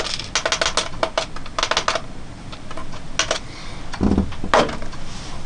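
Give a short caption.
Hands handling small hard objects.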